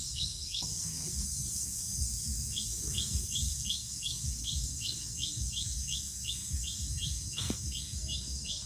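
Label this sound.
bird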